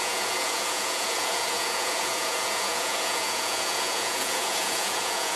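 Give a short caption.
Loud, steady whirring of a fan- or motor-driven appliance.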